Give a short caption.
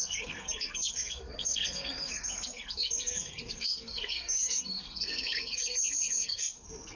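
Caged pine grosbeaks chirping and twittering throughout.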